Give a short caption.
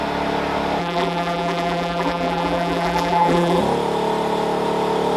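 Wen 56203i 2000-watt inverter generator's small four-stroke engine running steadily.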